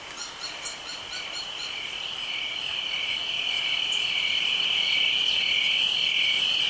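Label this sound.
insects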